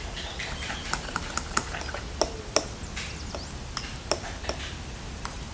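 Metal spoon clinking and scraping against a ceramic mug while stirring cocoa mug-cake batter: soft, irregular light clicks, most of them in the middle of the stir.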